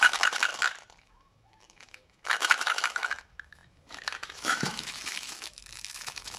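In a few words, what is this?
candy wrapper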